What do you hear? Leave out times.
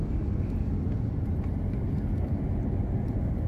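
Steady low rumble of jet airliner cabin noise on approach, engines and airflow over the wing with its flaps extended, heard from inside the cabin, with a few faint steady tones above the rumble.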